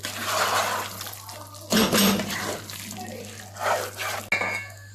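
A spoon stirring thick, moist aloo qeema (minced meat and potato curry) in a non-stick pot: irregular wet stirring and scraping strokes, the loudest a sharp scrape or knock about two seconds in, over a steady low hum.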